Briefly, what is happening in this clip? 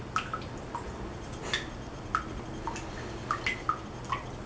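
Water dripping from a bathroom faucet into the sink basin.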